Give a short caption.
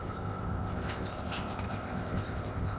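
Tram passing on street track.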